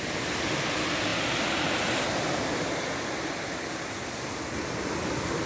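Heavy sea surf breaking and washing up over a pebble beach: a steady rush of water that swells a little about a second in and again near the end.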